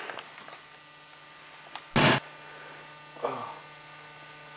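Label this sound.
hum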